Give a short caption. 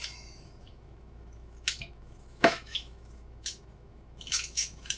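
Small metal clicks and scrapes from a disassembled steel padlock being worked apart by hand, its cylinder parts drawn out of the body.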